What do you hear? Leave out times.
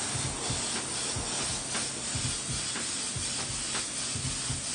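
Airbrush spraying paint onto a t-shirt: a steady, continuous hiss of compressed air, unbroken throughout.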